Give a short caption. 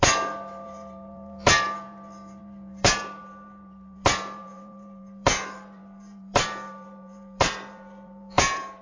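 Eight 9mm pistol shots from a Smith & Wesson M&P Shield, each striking a quarter-inch-thick scrap steel plate target that rings like a bell.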